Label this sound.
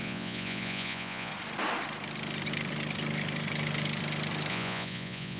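armored vehicle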